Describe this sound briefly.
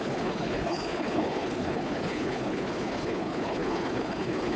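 R142A subway train pulling out and running past along the platform: a steady, loud rumble and clatter of steel wheels on rail.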